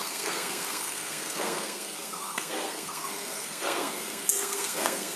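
Masala paste of tomato, ginger, garlic and green chilli sizzling steadily in oil in a kadai while it is fried down. A spatula scrapes the pan a few times, the sharpest strokes near the end.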